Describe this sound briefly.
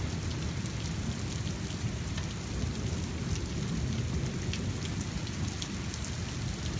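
Steady rain falling on wet pavement, with thunder rumbling low underneath throughout a thunderstorm.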